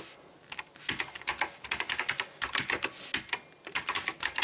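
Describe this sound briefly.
Logitech G Pro X mechanical keyboard with clicky blue switches being typed on.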